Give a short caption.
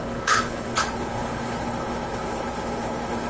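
Handling clicks from the plate tuning knob of a Drake L4B linear amplifier being turned to retune it, about seven short sharp clicks.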